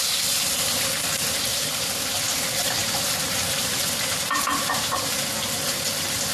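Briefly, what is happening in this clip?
Chicken pieces sizzling in hot oil in a stainless steel wok as they are stir-fried, a metal spatula scraping and turning them.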